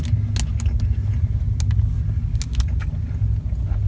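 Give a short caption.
A person chewing a bite of a double cheeseburger.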